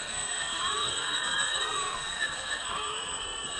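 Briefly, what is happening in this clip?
Several radio-controlled warbird model airplanes' motors and propellers running together, their pitches rising and falling and crossing as throttles change while the models taxi on the runway.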